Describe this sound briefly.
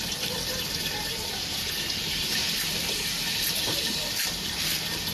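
A thin stream of water running from a pipe outlet into a plastic jerrycan as it fills.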